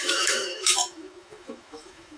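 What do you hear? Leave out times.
Scissors snipping yarn: a few light isolated clicks.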